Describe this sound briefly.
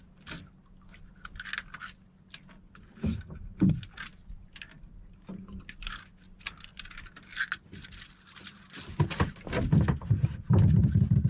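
Scattered scrapes, rubs and light clicks of a fishing hand line being handled and paid out from a ring-shaped spool, over a faint steady low hum.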